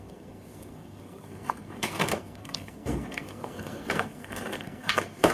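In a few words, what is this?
circuit board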